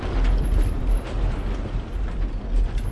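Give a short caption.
Wind buffeting a bicycle-mounted GoPro's microphone while riding, mixed with the rumble and clicking of the bike's tyres running over the planks of a wooden boardwalk.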